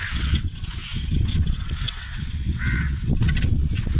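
Crows cawing a few times, short harsh calls, over a loud low rumble of wind buffeting the microphone.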